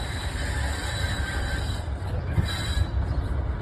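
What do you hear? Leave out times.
Class 31 diesel-electric locomotive running as it draws a train toward the listener, its engine rumble growing steadily louder.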